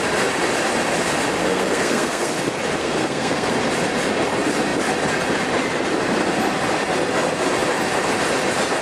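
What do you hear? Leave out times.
Empty coal hopper cars of a Union Pacific freight train rolling past close by: a steady rumble and rattle of steel wheels on the rails.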